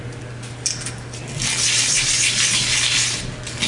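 A laser-cut keychain pendant rubbed on a sanding block: a light click about a second in, then a dry, gritty scraping that lasts nearly two seconds, over a steady low hum.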